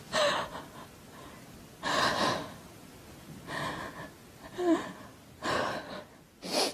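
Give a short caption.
Elderly woman crying behind her hands: about seven gasping, sobbing breaths at irregular intervals, two of them with a short whimper in the voice.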